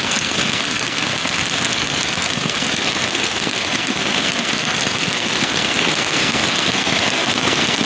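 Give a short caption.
Jorge "Crackling Vulkan" ground fountain burning.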